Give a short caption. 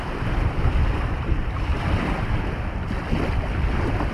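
Wind buffeting the microphone: a steady, rumbling rush, heaviest in the low end, that rises and falls a little throughout.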